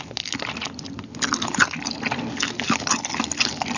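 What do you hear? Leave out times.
Crunching bites and wet, sticky chewing of a fried chicken drumstick coated in sweet-spicy yangnyeom sauce, heard up close: a quick run of crisp crackles mixed with saucy mouth sounds.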